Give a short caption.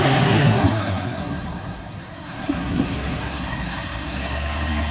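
Troller 4x4 engines revving up and down repeatedly as the vehicles crawl up a steep, rutted dirt climb.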